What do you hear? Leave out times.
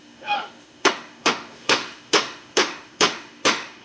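A hammer driving a nail into a wooden fence board.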